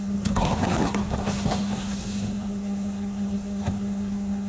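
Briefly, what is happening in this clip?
A steady low hum.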